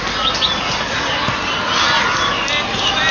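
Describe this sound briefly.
Voices shouting and calling across an outdoor football pitch over steady crowd and field noise.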